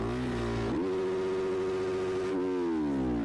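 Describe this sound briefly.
Honda 450 single-cylinder racing motorcycle engine revving hard.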